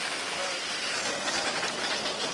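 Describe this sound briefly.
City street traffic on a slushy road.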